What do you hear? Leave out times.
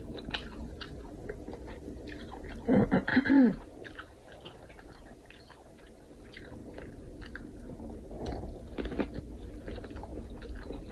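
Biting and chewing corn kernels off the cob, with many small crunches and wet mouth clicks.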